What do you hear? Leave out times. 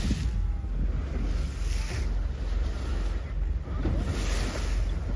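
Wind buffeting the microphone on a moving boat, over the rush of sea water along the hull.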